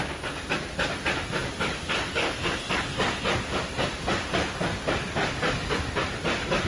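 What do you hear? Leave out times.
Steam locomotive 3801, a NSW C38 class Pacific, working hard up a steep grade.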